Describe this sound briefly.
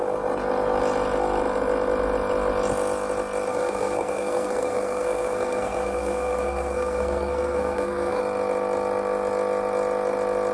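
Gaggia Viva Deluxe espresso machine's pump humming steadily as it pushes rinse water through the portafilter into a cup during the new machine's first flush.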